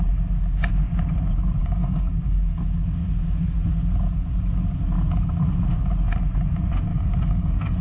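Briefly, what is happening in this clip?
Volkswagen Golf Mk2 driving over rough off-road ground: a steady low rumble of engine and tyres, with scattered sharp knocks and rattles.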